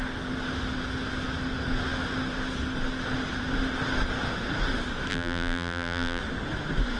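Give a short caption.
Yamaha VX110 jet ski's four-stroke engine running at a steady pitch while under way, with water rushing against the hull and wind on the microphone.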